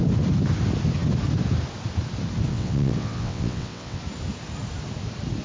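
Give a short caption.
Wind buffeting an outdoor camera microphone in gusts.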